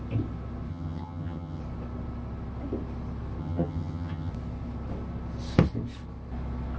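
Bedding being handled and straightened on a boat's cabin berth, with a few soft knocks and one sharper knock about five and a half seconds in, over a steady low hum.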